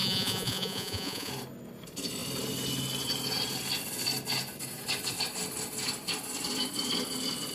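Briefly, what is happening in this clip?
Spindle roughing gouge cutting along a spinning wood cylinder on a lathe, peeling off long ribbon shavings: a steady scraping hiss with a crackly texture.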